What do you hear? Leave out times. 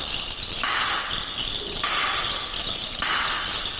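Trailer soundtrack.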